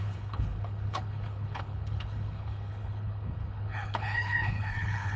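A rooster crows about three and a half seconds in, one long call of about two seconds. Before it come a few sharp clicks, over a steady low hum.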